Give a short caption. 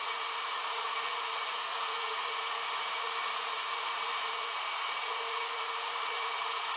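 Spindle of a Sidewinder CNC router running at speed while its bit engraves lettering into a board: a steady whine and hiss that holds the same pitch and level throughout.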